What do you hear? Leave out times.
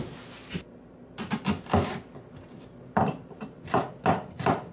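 A large onion being prepared with a kitchen knife on a bamboo cutting board. There are dry rustles as the papery skin is pulled off and single knife cuts knocking onto the board.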